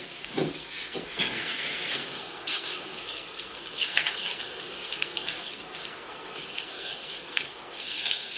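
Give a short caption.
Paper rustling and crackling as an envelope is opened and the documents inside are handled and leafed through.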